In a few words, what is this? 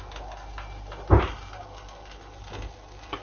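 spatula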